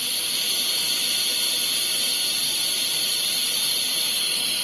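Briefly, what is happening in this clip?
TIG welding arc on thin 1.6 mm stainless steel sheet, giving a steady, even hiss as the weld bead is run.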